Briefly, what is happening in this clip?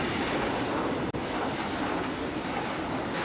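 Electric-hauled freight train of tank wagons running past on the next track, a continuous loud rumble of steel wheels on rail with clickety-clack over the rail joints and intermittent wheel squeal.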